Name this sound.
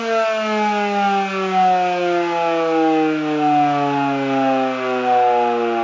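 siren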